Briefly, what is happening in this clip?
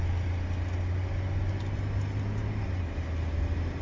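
Steady low drone of a car's engine and tyres heard from inside the cabin while driving, its pitch drifting slightly with speed.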